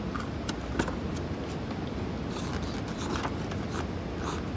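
Light handling noises of a clear plastic takeout container and chopsticks: scattered soft clicks and crinkles of the thin plastic as fried chicken is picked out.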